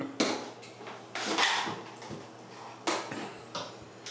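Plastic beach toys, a shovel and a rake, banged against an empty bathtub and an upturned plastic bucket: several sharp, irregular knocks and clatters.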